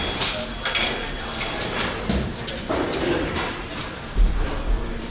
Düsseldorf, Konrad-Adenauer Platz, amerikanischer Schnellimbiss - düsseldorf, konrad-adenauer platz, amerikanischer schnellimbiss
Schnellimbiss Atmo am frühen Abend, mtv bBeschallung, Bestellungen, Tablett sortieren, Türen schlagen
soundmap nrw: social ambiences/ listen to the people - in & outdoor nearfield recordings